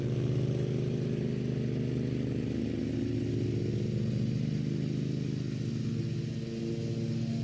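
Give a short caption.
Zero-turn lawn mower engine running steadily.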